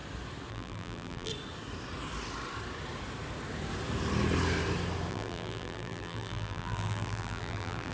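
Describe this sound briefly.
Road traffic on a busy town street: motorbikes, cars and a small delivery truck passing.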